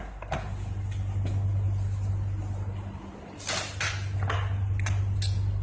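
Metal baking tray and saucepan being handled on a kitchen counter: a few short knocks and clatters, more of them near the end, over a steady low hum.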